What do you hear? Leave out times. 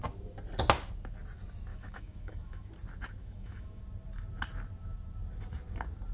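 Hands handling a clear plastic box and peeling the backing paper off double-sided tape: scattered small clicks and rustles.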